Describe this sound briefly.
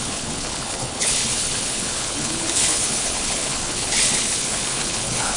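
Whole fish frying in oil on a flat-top teppanyaki griddle.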